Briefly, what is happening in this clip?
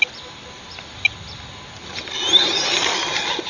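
Electric RC rock crawler's motor and gear train whining, the pitch rising and falling with the throttle as it climbs rock.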